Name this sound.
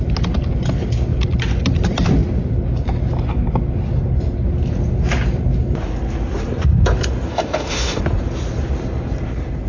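computer keyboard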